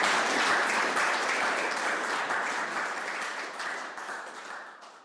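Audience applauding, the clapping slowly thinning and fading, then stopping dead a little over four and a half seconds in.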